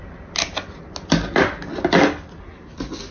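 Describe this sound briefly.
Hands handling paper cards and clear plastic packing bags: irregular rustling, crinkling and light taps.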